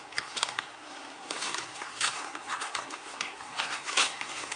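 A knife slitting open a white postal mailer bag, with the bag rustling and crinkling in irregular scrapes and crackles as it is cut and handled.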